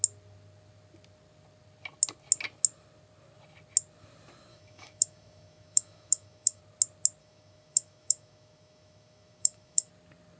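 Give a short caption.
Radalert 50 Geiger counter clicking at random intervals, each click one detected count from the uranium in a green glass vase.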